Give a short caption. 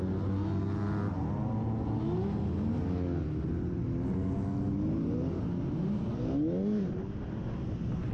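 Motorcycle engines heard from a moving sport bike riding among a group of motorcycles: a steady engine drone with many overlapping revs rising and falling as the riders throttle and shift gears.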